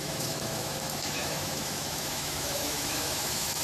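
Thin pancakes frying in pans on a gas stove: a steady sizzle that fades in over the first second, with a few small crackles.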